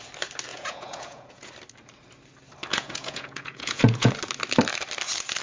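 Clear plastic shrink wrap being peeled off an iPad 2 and crinkling, busier and louder from about halfway in. A couple of dull knocks from handling come around two-thirds of the way through.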